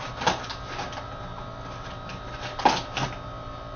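Sharp clicks of small cosmetic items being handled, one about half a second in and a louder, slightly ringing one near three seconds in, over a steady hiss and a faint constant whine.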